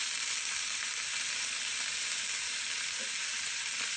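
Water sizzling in a frying pan of hot olive oil with sautéing spices, green onions and cilantro stems: a steady, loud hiss from the water hitting the hot oil.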